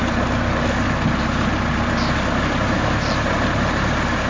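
Tractor engine running steadily to drive an irrigation water pump, mixed with the loud, continuous gush of a heavy stream of water pouring from the pump's outlet pipe and splashing onto the ground.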